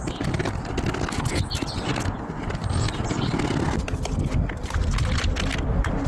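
Plastic scraper scraping old silicone off a caravan locker door in quick short strokes, a run of sharp clicks and scratches that thins out after about two seconds, over a steady low rumble.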